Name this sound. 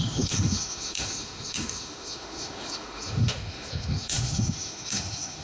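rebar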